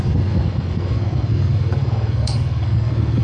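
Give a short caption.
Sharp plastic clicks and handling knocks as an electric kettle's housing and switch assembly are fitted back together by hand.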